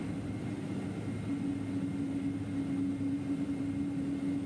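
Boeing 787 jet engines (Rolls-Royce Trent 1000) running steadily as the airliner taxis, a loud continuous rushing hum with a steady low drone that grows stronger about one and a half seconds in.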